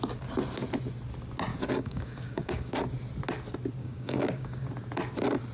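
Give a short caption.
Cardboard toy packaging being handled and folded, giving sharp, irregular clicks and taps.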